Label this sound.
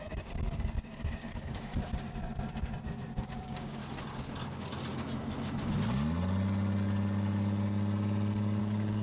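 car engine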